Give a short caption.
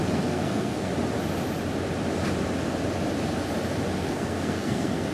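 Steady rushing noise of wind and sea on the deck of a cargo ship under way, with a faint steady high hum beneath it.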